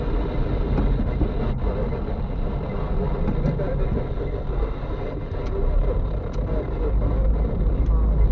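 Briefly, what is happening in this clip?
Car interior noise while driving: a steady low rumble of road and engine, heard inside the cabin, with voices talking over it.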